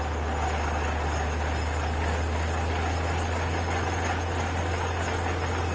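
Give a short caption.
Truck-mounted borewell drilling rig running steadily while it drills. Its engine and air compressor make a loud, deep drone, and muddy water and rock cuttings are being flushed up out of the bore.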